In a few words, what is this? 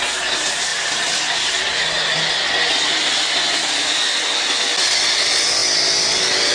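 foam cannon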